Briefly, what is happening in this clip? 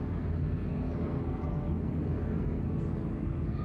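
Outdoor crowd ambience over a steady low rumble.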